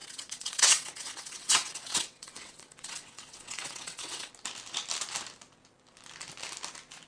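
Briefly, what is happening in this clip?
Plastic packaging crinkling and crackling as it is handled and opened by hand to take out a rubber keychain.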